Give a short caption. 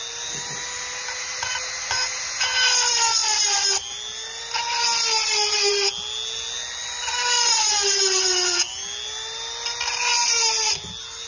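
Handheld rotary tool with a 7/32-inch grinding stone sharpening chainsaw chain cutters one tooth at a time. The motor whines steadily and its pitch dips each time the stone bears on a tooth.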